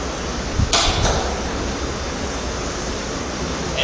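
Steady background hiss with a low hum, and one sharp click about a second in.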